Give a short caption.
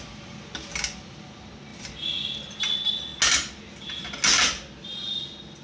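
Steel kitchen utensils clinking and clattering: several sharp knocks.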